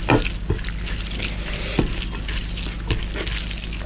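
Wet, squelching clicks of cooked rice being squeezed and mixed by hand with curry broth on a plate, in scattered short bursts.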